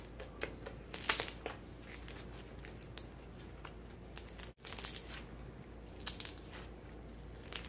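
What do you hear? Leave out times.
Dried crust of iceberg slime crackling and crunching as hands squeeze and break it: many short, irregular crackles, some sharper and louder, over a faint steady low hum.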